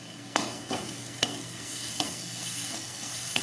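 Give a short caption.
Onion and spice paste sizzling in hot oil in a metal kadai while a perforated steel slotted spoon stirs it, scraping and clicking against the pan.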